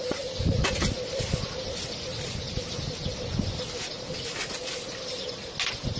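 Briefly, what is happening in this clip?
Broom scrubbing and swishing over a wet tiled floor, with a few sharp knocks, over a faint steady hum.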